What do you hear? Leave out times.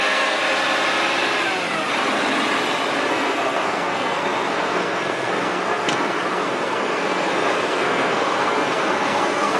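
John Deere 8RX 370 four-track tractor driving on gravel: its engine and rubber tracks rolling over the bogie wheels give a steady rumble and whine.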